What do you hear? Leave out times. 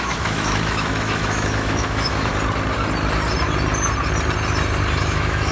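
Several vintage OM crawler tractors running steadily as they pull plows.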